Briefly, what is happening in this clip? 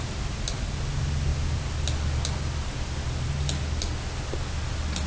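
Computer mouse buttons clicking now and then, about a dozen short sharp clicks at irregular intervals, over a steady low hum.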